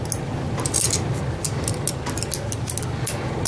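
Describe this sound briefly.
Small metal items being handled: a keyring and chain jingling, and small tools clicking and clinking against one another in scattered bursts.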